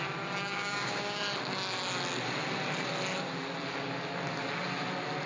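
A pack of four-cylinder Pure 4 stock race cars running at racing speed, several engines sounding together in a steady drone whose pitches slide slightly as the cars go through the turn.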